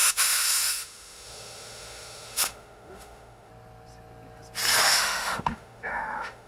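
Compressed air from a shop air hose hissing in two loud blasts, about a second each, near the start and about four and a half seconds in, as the chuck comes off and is worked at the tire's valve, with sharp clicks in between. A faint steady hum runs underneath from about one and a half seconds in.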